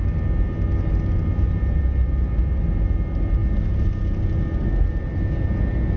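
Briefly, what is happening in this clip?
Airbus A320's jet engines at takeoff thrust during the takeoff roll, heard inside the cabin over the wing: a loud, steady rumble with several steady whining tones above it.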